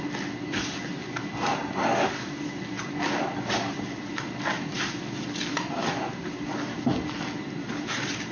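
Gloved hands kneading bread dough in a glass bowl: irregular rustling of plastic gloves and soft squishing of the dough, with one sharp knock a little under seven seconds in.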